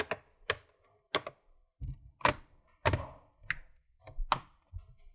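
Plastic snap clips of an Asus X507M laptop's top case clicking into the bottom cover as the two halves are pinched together, a string of sharp separate clicks about every half second, some louder than others.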